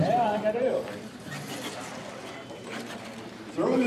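Voices in an indoor hall, loudest in the first second and again near the end, with a quieter stretch of even background noise between. Underneath, a radio-controlled monster truck runs across a carpeted floor, its drivetrain and tyres faintly audible.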